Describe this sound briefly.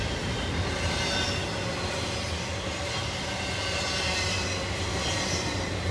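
Double-stack intermodal freight cars rolling steadily past at close range: a continuous rumble of steel wheels on rail, with thin, high wheel squeal coming and going over it.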